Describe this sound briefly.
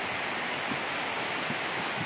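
Steady rushing of a forest stream running high and muddy after rain.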